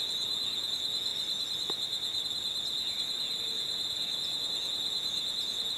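A steady, high-pitched insect trill with a fine rapid pulse, with faint bird chirps here and there.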